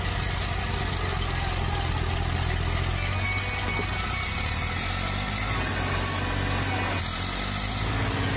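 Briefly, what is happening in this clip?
Eicher 333 tractor's diesel engine running hard under heavy load as it pulls a loaded trolley stuck in mud. The engine note holds steady.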